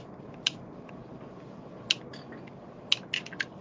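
Sharp clicks and taps from handling a hot glue gun and plastic bottle caps while a cap is glued onto cardboard, with a quick run of several clicks about three seconds in.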